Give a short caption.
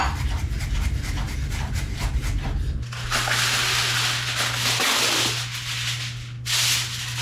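A knife crunching through boiled spiny lobster shell on a wooden cutting board, a rapid run of small cracks.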